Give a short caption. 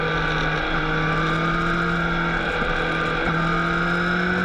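Motorcycle engine heard from on board while riding, holding a steady note under load.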